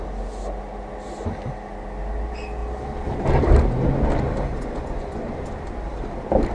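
Jeep Wrangler crawling slowly up a rocky trail: a steady low engine drone that swells louder for about a second around the middle as the Jeep works over rock, with a sharp knock near the end.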